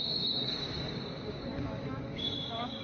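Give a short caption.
A basketball being dribbled on a sports-hall floor during a youth game, with shouting voices and high squeaks over it, all echoing in the large hall.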